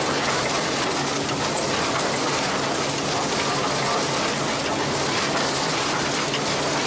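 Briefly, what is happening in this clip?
Vintage Jones baler running while being fed straw: a continuous mechanical clatter over a steady low hum from the belt-driven machinery.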